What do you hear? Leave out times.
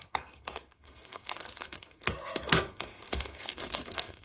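Clear plastic shrink wrap crinkling and tearing as it is pulled off a cardboard box, in irregular spells of crackling with a few sharp knocks.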